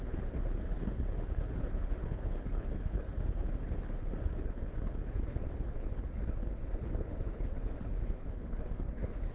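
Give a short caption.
Ride noise from a Kawasaki Versys X300 motorcycle on the move: steady wind rush over the helmet microphone with the parallel-twin engine running underneath.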